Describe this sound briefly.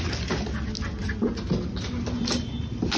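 Rottweiler and Labrador puppies scuffling over a dog chew.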